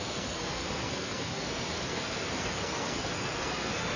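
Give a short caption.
Waterfall pouring into a rocky pool.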